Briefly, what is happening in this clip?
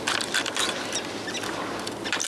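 Scattered light clicks and rustles of a telescopic fishing rod and its float rig being handled and unwound.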